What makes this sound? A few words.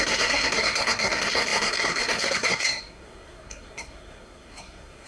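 file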